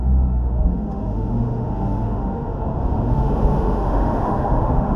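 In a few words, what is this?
car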